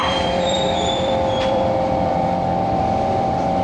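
Singapore Circle Line MRT train heard from inside the passenger car: a steady rumble under several held whining tones, with a fainter high-pitched squeal.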